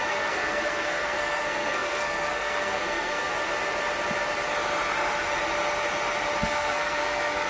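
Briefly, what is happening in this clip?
Hand-held hair dryer with a diffuser attachment blowing steadily, a steady motor tone over the rush of air.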